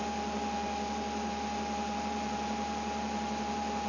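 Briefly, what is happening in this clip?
Forklift's hydraulic lift running under load as the mast raises a hanging engine: a steady, loud whine over a lower hum.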